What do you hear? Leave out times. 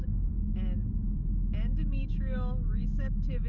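Steady low road and engine rumble inside the cabin of a moving car, under a woman talking.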